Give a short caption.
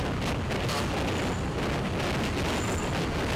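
Wind rushing over the microphone of a moving motorbike, with the bike's small engine running steadily underneath.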